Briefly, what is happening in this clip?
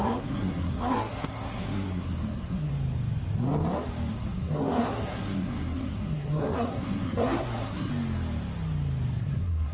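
BMW E61 M5 Touring's 5.0-litre V10 through a KKS race exhaust, free-revved again and again while standing: about a dozen quick throttle blips, each rising sharply and falling back to idle.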